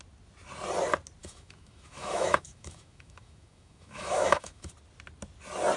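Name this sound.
scoring stylus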